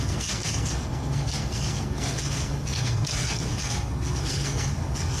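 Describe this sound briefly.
Irregular plastic clicks, taps and scrapes as fuel line parts are worked through the filler opening of a string trimmer's plastic fuel tank.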